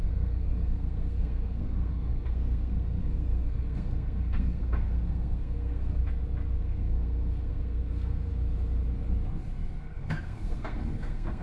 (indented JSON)
{
  "title": "Wuri District, Taichung - Local Express",
  "date": "2013-10-08 11:44:00",
  "description": "from Taichung Station to Wuri Station, Zoom H4n+ Soundman OKM II",
  "latitude": "24.11",
  "longitude": "120.64",
  "altitude": "37",
  "timezone": "Asia/Taipei"
}